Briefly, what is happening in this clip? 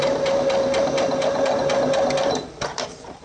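Domestic sewing machine stitching at speed.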